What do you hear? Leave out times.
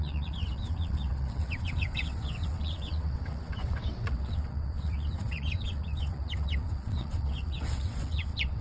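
A flock of young chickens peeping continuously, many short, high, falling calls overlapping, over a low steady rumble.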